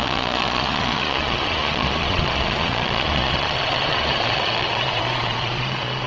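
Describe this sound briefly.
Mazda 6's 2.0-litre Skyactiv-G four-cylinder petrol engine running steadily.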